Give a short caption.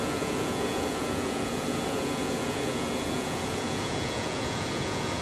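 Jet engines running, heard from inside an aircraft's cockpit as a steady, dense rush.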